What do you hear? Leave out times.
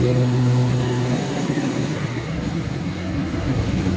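PKP Intercity SU4220 diesel locomotive, a rebuilt SM42, working under power as it pulls away.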